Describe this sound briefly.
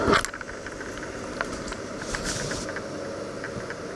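Handling noise of a camera on a pole being gripped and moved: scattered sharp clicks and knocks.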